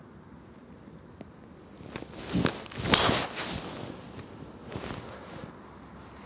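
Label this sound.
golf driver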